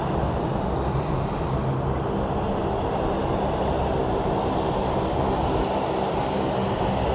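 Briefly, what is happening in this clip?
Dash 8-400 turboprop taxiing, its propellers and engines making a steady, loud drone.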